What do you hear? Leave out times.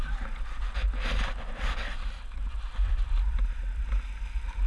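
Skis sliding and turning down a snowy slope, with repeated swishes and several sharper scrapes as the edges bite. Under it runs a steady low wind rumble on the microphone.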